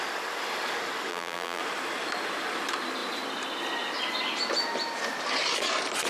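Model Class 168 diesel multiple unit running along the track, with a few sharp clicks from the wheels, growing to a louder, uneven clatter near the end as it comes close.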